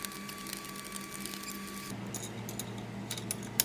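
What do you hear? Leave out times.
Light metallic clicks and taps of hand tools on a coil-spring compressor's threaded rod and clamps.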